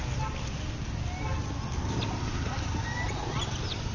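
Outdoor roadside background: a steady low rumble with faint distant voices and a few short, faint chirps.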